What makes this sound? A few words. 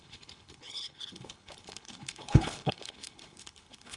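kitten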